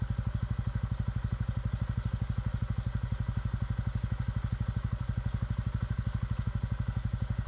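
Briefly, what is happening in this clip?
TVS Ronin 225's single-cylinder engine idling with a steady rapid pulse.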